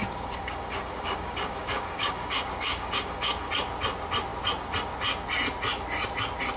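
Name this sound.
dog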